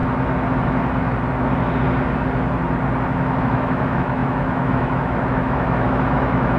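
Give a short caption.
Steady background hum.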